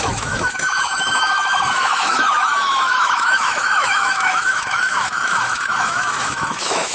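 Police car sirens sounding, more than one at once: fast rising and falling yelp sweeps overlapping a longer wail and a steady high tone.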